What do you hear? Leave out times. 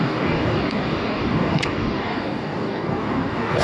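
Strong wind buffeting the microphone, a steady rushing noise.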